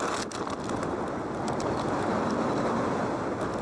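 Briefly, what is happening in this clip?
Steady, rumbling ambient noise of a live game, swelling and dipping, with a few sharp knocks.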